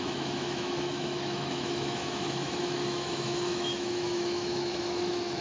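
Engine of a large multi-axle all-terrain mobile crane running steadily as the crane drives along a road, a constant drone with no change in pitch.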